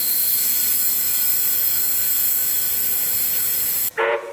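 Modern electric suburban train pulling away from the station: a steady rumble of running noise with high, steady whining tones. It cuts off abruptly near the end, and a short pitched sound follows.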